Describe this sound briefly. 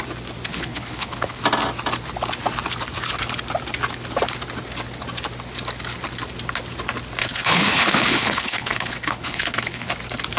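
Guinea pigs moving about on a hardwood floor and nibbling food: a steady scatter of small clicks and light patter.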